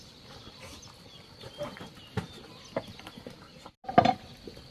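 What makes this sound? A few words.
farm animal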